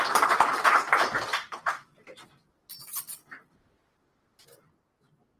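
Small audience applauding, dying out about one and a half seconds in, followed by a few scattered faint clicks and knocks.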